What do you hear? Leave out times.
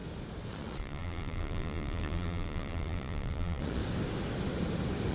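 Breaking surf and wind rushing over the microphone: a steady, loud rush of noise, heaviest in the low end, that changes abruptly a few times.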